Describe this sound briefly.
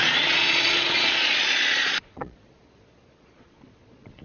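Wooden battens knocking and clattering as they are set on a Biltema miter saw's table.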